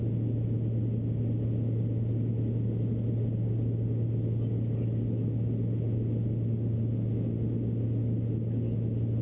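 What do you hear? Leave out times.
Twin Pratt & Whitney PT6A turboprop engines and propellers of a Beech 1900D in flight, heard from inside the cockpit as a loud, steady low drone and hum that holds an even pitch and level throughout.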